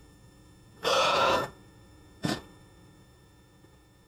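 A man sighs: one long breath out about a second in, followed by a short click.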